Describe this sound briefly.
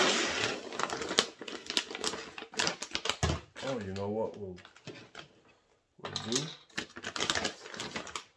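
Dry pinto beans pouring and rattling into a plastic bag, with the bag crinkling.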